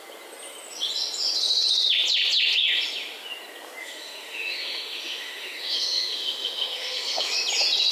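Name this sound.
bird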